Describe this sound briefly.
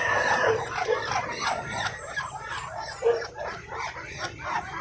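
Muscovy ducks calling: a dense run of short, rapid sounds, with faint high chirps now and then.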